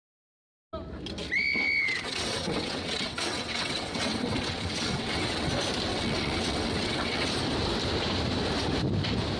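A mass release of racing pigeons: starting about half a second in, a brief high tone, then the dense clatter of thousands of wings flapping at once as the flock takes off.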